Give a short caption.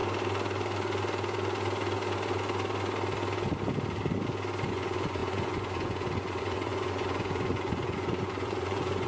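A pen-turning lathe running with a steady hum while an ebonite pen blank is hand-turned.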